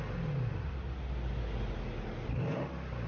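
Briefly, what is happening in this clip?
Mercedes-AMG S 63's 5.5-litre twin-turbo V8 revved in repeated blips while stationary, each rev falling away with sharp pops and crackles from the exhaust. The pops come from a pop-and-crackle engine tune on the stock exhaust.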